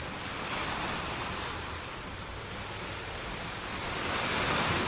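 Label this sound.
ocean waves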